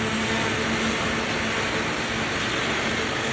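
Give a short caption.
Double-stack intermodal container train rolling past: steady rumble and rail noise of the loaded well cars' wheels on the track.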